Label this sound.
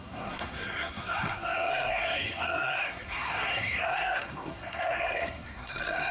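voice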